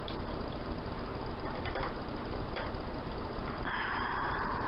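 Wooden clothespins being handled and set in place: three faint, light clicks spread over a few seconds, then a soft hiss near the end.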